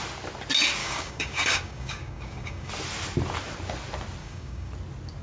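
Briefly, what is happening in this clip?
Camping gear being handled and set down.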